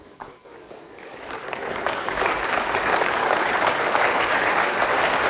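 Audience clapping, starting faintly and swelling within about two seconds into steady applause.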